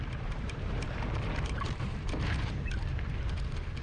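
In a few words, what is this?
wind noise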